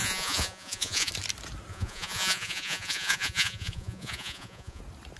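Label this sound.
handling noise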